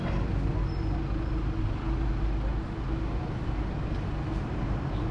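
City street traffic: a steady low rumble of passing road vehicles.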